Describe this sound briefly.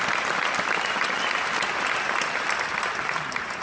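Large audience applauding.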